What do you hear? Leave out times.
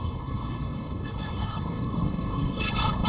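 Motorcycle engine running with road rumble while riding slowly through traffic.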